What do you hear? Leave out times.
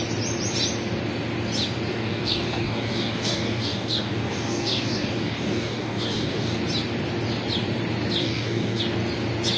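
Chicks peeping: short, high chirps in quick runs, coming and going, over a steady low background hum.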